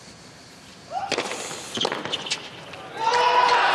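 Several sharp tennis ball hits over about a second and a half, followed from about three seconds in by a tennis crowd cheering and applauding as match point is won.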